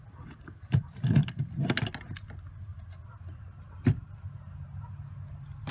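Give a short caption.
Scattered clicks, knocks and light metallic clatter of hands and a flat-blade screwdriver working at a seat belt retractor and its plastic wiring connector.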